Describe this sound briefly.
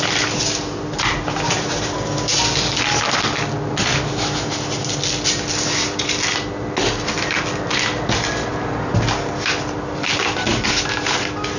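Kitchen utensils and dishes being handled: irregular clicks, taps and knocks, a few of them sharper, over a faint steady hum.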